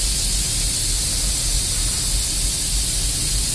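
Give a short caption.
Passenger train standing at the platform with a loud steady hiss of escaping air over a low rumble.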